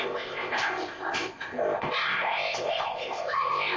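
Children's voices: excited, overlapping child chatter and play.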